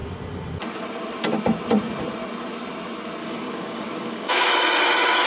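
A few sharp knocks from copper pipe and fittings being handled overhead. Then, about four and a half seconds in, a handheld gas torch comes on with a loud, steady hiss as its flame heats a copper joint for sweating with solder.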